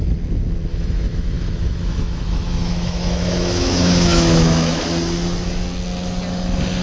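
Engine and propeller of a flex-wing ultralight trike droning as it makes a slow, low flyby. It grows louder to a peak about halfway through, and its pitch drops as it passes.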